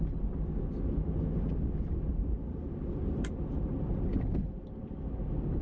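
Car cabin noise while driving: a steady low rumble of road and engine, with two light clicks, one at the start and one a little past halfway.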